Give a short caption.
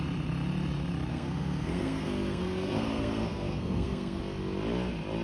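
2006 Yamaha YZ450F dirt bike's single-cylinder four-stroke engine running as it is ridden off.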